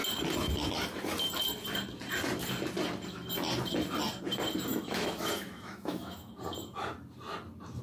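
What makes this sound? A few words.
dog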